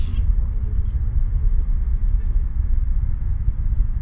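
Steady deep rumble of the Falcon 9 first stage's nine Merlin engines still burning late in ascent, shortly before main engine cutoff.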